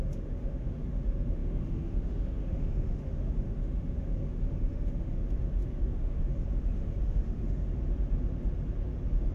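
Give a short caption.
Steady car noise heard from inside the cabin while driving at road speed: a low rumble of tyres and engine with a faint engine hum.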